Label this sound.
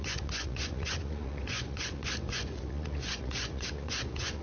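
zester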